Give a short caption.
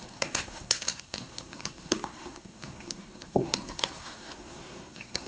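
Handling noise from fitting hardware into a neoprene foot strap: rustling of the strap and irregular small clicks and taps of a metal screw, washers and a screwdriver.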